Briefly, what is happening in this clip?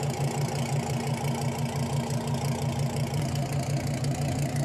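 Dodge Viper SRT10 ACR's V10 engine through a custom exhaust, running with a steady low pulsing note as the car creeps along.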